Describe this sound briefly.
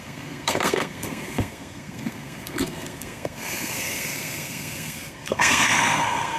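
Utility knife slicing through packing tape on a cardboard box.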